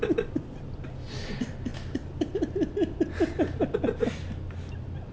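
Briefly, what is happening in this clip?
People laughing in two runs of quick, short, pitch-gliding laughs, with breathy gasps between.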